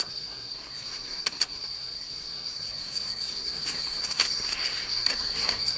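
Crickets trilling in a steady, unbroken high chorus, with a few sharp clicks of chopsticks against a metal bowl.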